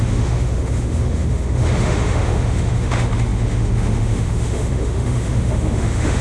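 Party fishing boat's engine running with a steady low drone, under wind rushing on the microphone and the wash of choppy sea water.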